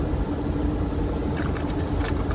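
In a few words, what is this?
chewing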